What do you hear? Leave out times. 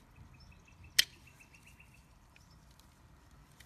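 Small metal tool clicking and scraping against a brake caliper while prying out the cotter pin that holds the pad pin. There are two sharp clicks.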